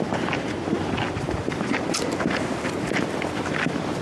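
Footsteps of several people walking on a forest trail: irregular soft steps and small crunches, with one sharper click about two seconds in.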